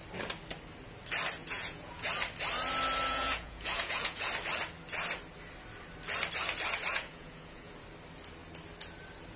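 National 12V cordless drill/driver motor run on the trigger in several short bursts for a test after repair, one held for about a second and a half with a steady whine. A sharp click comes near the start, and two small clicks come near the end.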